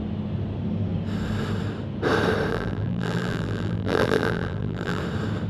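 A man breathing deeply and audibly, about six breaths in and out at roughly one a second, over a low steady room hum.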